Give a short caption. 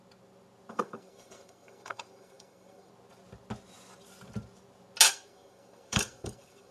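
Scattered clicks and knocks from hands handling the plastic and metal housing of a Super Technicolor 580 projector over a steady low hum.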